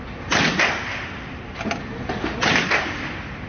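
Gunshots in an indoor shooting range: two loud shots about two seconds apart, each with a short echoing tail, and a fainter crack between them.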